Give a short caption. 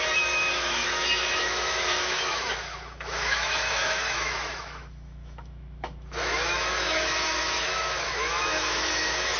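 Small-bar chainsaw cutting into a wooden carving, its revs rising and falling as it slims the trunk.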